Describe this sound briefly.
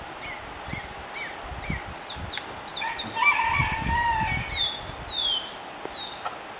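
Wild birds calling in the background: many short high chirps and quick falling whistles.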